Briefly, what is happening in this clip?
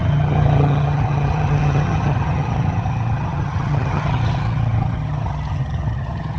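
Honda CB350 H'ness single-cylinder engine running through its stock exhaust, a steady low thump with small rises and falls in level.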